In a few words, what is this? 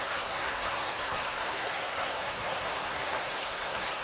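running water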